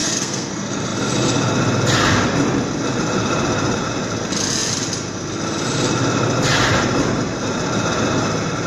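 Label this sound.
veneer slicer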